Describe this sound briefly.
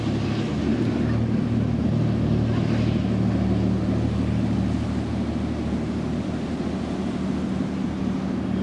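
Lifeboat's diesel engines running steadily as it heads out to sea: a low drone whose pitch shifts a few times as the revs change, over a wash of surf.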